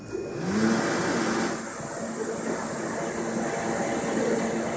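R160B Siemens subway train standing at the platform: a hum from its onboard equipment rises in pitch about half a second in, then holds steady over a loud, even rushing noise.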